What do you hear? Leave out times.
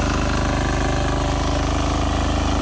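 Walk-behind power tiller's engine running steadily under load as its tines work through the soil.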